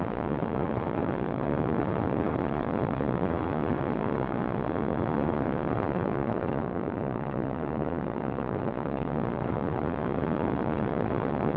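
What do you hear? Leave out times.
Steady rush of wind on the microphone with a motorcycle's engine running underneath, heard from a camera riding on the moving bike.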